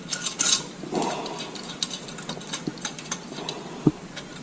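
Socket ratchet clicking in uneven bursts, with small metal handling clicks, as set screws are run in on a steel three-point quick hitch; one louder knock about four seconds in.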